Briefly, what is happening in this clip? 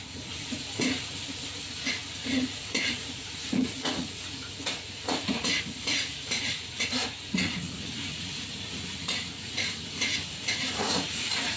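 Sliced chorizo frying with onions in oil in a wok, sizzling, while a metal ladle stirs and scrapes it, clicking and tapping against the pan many times. The sizzle grows steadily louder through the stretch.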